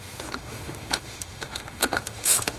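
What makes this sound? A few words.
ratchet wrench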